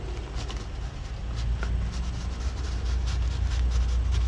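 A stubby Stabilo pencil scribbling along the edge of a collage page: a run of faint scratchy strokes over a steady low hum.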